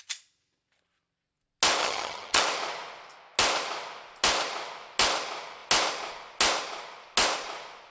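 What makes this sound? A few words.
pistol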